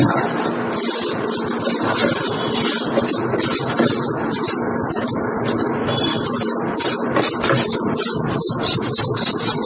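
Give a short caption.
Vermicelli toasting in ghee in a nonstick pan over medium-low heat: a steady sizzle with repeated soft scrapes and taps as a spatula stirs it around the pan.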